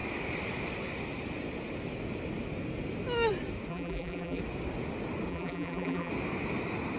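Steady rush of heavy storm surf breaking and washing far up a sandy beach. About halfway through comes one short cry that falls in pitch.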